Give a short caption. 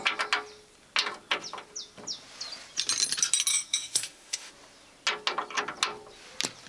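Socket ratchet clicking in short runs as bolts on the front bumper of a 1978 Land Rover Series 3 are worked loose.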